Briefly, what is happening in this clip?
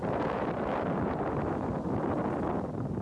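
Wind buffeting the microphone in strong, irregular gusts over the steady wash of surf breaking on a beach.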